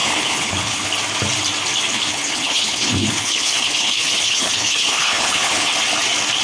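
Marinated chicken leg pieces sizzling in hot oil in a shallow pan: a steady frying hiss, with a few soft knocks as the pieces are laid in.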